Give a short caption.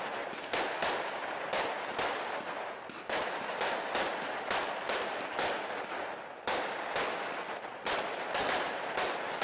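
Aerial fireworks launching and bursting in quick succession.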